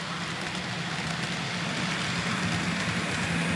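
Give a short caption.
N gauge model train running along the track.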